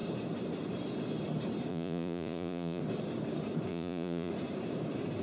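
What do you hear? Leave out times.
Steady rumble of road and tyre noise inside a car driving at highway speed.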